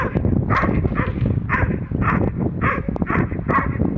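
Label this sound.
dog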